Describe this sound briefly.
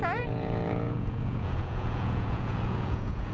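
Harley-Davidson Nightster's V-twin running steadily at highway speed, with wind rushing over the rider's microphone.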